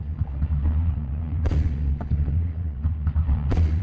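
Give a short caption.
Aerial display firework shells bursting.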